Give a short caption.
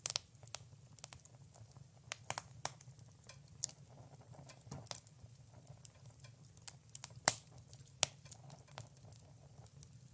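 Wood fire crackling in a wood-burning stove: sparse, irregular sharp pops and snaps over a low steady hum.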